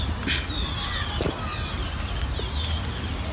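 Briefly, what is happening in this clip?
Small birds calling, many short high chirps and whistles.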